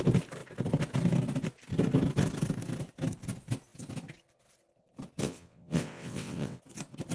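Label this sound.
saw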